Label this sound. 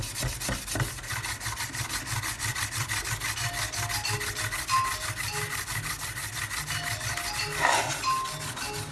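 rust removal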